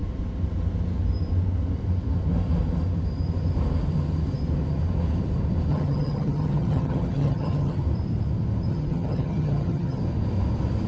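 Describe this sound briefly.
Pittsburgh Red Line light-rail car running, heard from inside the car: a steady low rumble of wheels on rail.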